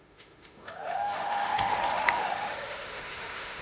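Audience applauding, starting about a second in after a brief hush and slowly dying down.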